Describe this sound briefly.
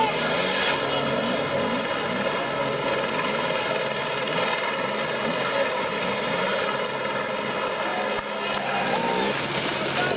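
Dirt bike engine running at a steady note, under a crowd's voices and shouts.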